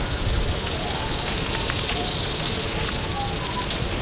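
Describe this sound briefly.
Sound-design recreation of a giant extinct millipede, Arthropleura: a steady, high hiss of scaled-up stridulation, built from real millipede and centipede sounds, with a few faint ticks.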